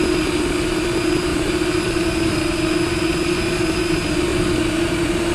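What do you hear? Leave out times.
Brushless motors and triblade propellers of a modded MJX Bugs 3 quadcopter humming steadily in flight, heard from the camera on the drone itself. The pitch dips and rises a little a few times with the throttle.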